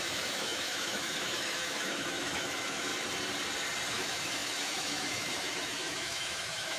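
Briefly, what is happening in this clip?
iRobot Roomba robot vacuum running: a steady, even whirring hiss from its motor and brushes that does not change in level.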